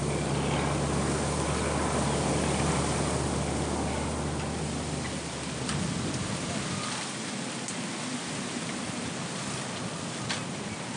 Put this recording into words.
MS stereo recording of a mix of standard for the season, strong northern winds. I wasn't prepared for such conditions, thus this mix, as many attempts resulted in unusable recordings. ZoomH2n